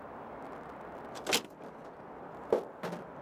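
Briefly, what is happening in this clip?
A steady outdoor hiss.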